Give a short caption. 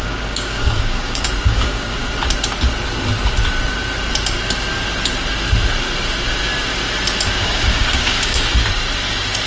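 Computer keyboard keys and mouse buttons clicking in scattered, irregular taps while shortcut-driven 3D modelling commands (extrude, resize, rotate) are entered, over a steady low hum.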